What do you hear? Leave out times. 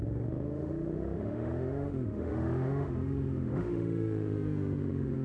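Yamaha FZ-07's parallel-twin engine running through a full aftermarket exhaust, very loud, as the bike accelerates.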